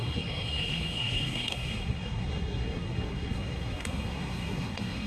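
Hero Honda CBZ Xtreme's single-cylinder engine idling steadily through its handmade modified silencer. A horn sounds for about two seconds near the start, and there are a few sharp clicks.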